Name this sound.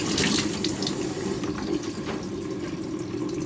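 running water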